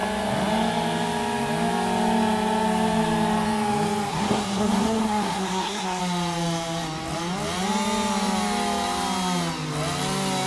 Stadtpark, Vienna, Austria - Chainsaw Competition, Vienna
Chainsawing competition in Vienna.
Soundman OKMII binaural microphones with Edirol R09
Bezirk Wien, Wien, Österreich, 10 September 2006, 11:50